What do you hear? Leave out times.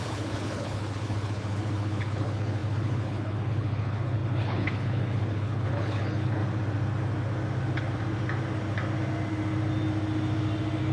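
Diesel machinery of a grab-crane gravel carrier unloading, with a wheel loader working on the quay.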